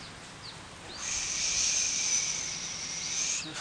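Insect buzzing in the trees: a steady high hiss that starts about a second in and lasts about two and a half seconds, with a few short falling bird chirps around it.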